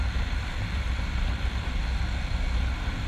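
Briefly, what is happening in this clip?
Hozaka 150 GNX motorcycle's 150 cc engine running steadily at highway cruising speed, with strong wind rumble on the microphone.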